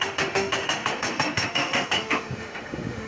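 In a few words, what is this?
hydraulic breaker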